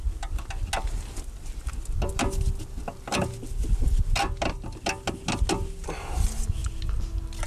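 Irregular metallic clicks and knocks as suspension parts and tools are handled around a car's front brake disc and steering knuckle, densest in the middle, over a low rumble.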